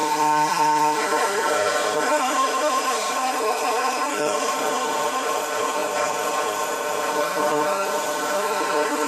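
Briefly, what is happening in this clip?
A CNC mill's 12.7 mm three-flute end mill at 7000 rpm cutting a metal block with a 5 mm depth of cut.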